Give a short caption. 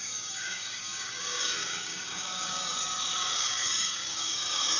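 A steady high hiss throughout, with faint scraping and small clicks of hand work on a metal electrical outlet box.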